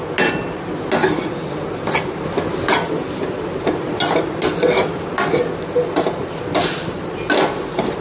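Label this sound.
ladle and pan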